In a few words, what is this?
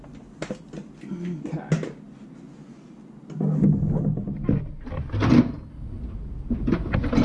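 impact wrench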